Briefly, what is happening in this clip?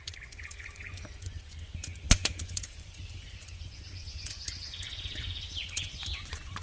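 Firewood crackling in a campfire, with scattered sharp pops over a low steady rumble.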